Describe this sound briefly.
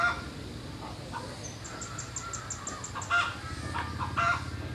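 Domestic fowl calling in short, repeated notes.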